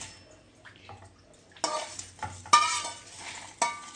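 A steel spatula scraping and clinking against a stainless steel kadai and a steel mixer jar as dry-roasted whole spices are scraped in. There are three sharp metallic clinks about a second apart that ring briefly, with quieter scraping between them.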